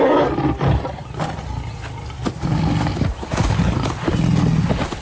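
A lioness snarls with a short rough burst at the start. Then come the heavy hoofbeats of a galloping giraffe: a run of low thuds a fraction of a second apart.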